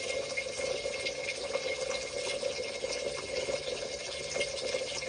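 Kitchen tap running a thin, steady stream of water into a saucepan of washed rice, filling it with cooking water.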